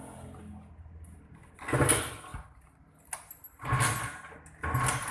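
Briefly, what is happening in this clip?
Kawasaki Ninja 150 RR two-stroke single idling through an Akrapovič racing exhaust, with about four short, loud throttle blips in between.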